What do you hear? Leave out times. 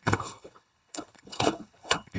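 Handling noise from craft work on a tabletop: scattered taps and clicks of a hot glue gun, tools and a wooden cutting board.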